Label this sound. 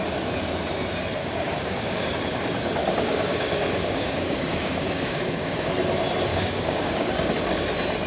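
freight train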